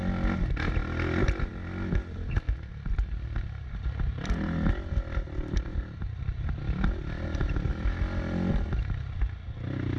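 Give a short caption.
Motorcycle engine running continuously, its speed rising and falling, with some clattering.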